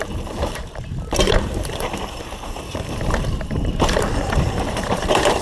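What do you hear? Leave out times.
Mountain bike ridden over a rough dirt trail: steady tyre and drivetrain noise with the bike rattling, and a few sharp knocks over bumps.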